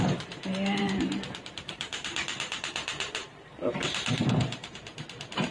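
Rapid, evenly spaced clicking of a gas stove's electric igniter as the burner under the wok is lit. The clicking pauses about three seconds in, then starts again for a second run.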